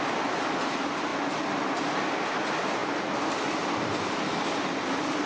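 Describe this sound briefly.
Pipe-opening machine running: its rollers and gear train make a loud, steady mechanical noise with a few held tones.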